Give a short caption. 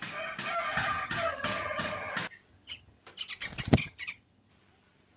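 A fledgling bird tangled in twigs, struggling and flapping its wings.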